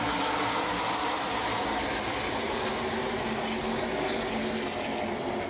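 A pack of NASCAR trucks' V8 engines at full throttle, a loud, steady roar of many engines together as the field races on the start of the final stage.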